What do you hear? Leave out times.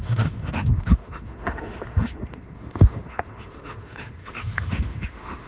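A dog panting from running after a ball.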